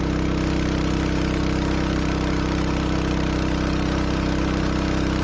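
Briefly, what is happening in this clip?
Small engine-driven water pump running steadily while it pumps water through a hose.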